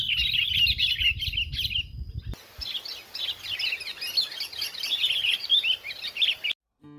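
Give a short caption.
Sooty-headed bulbuls chattering.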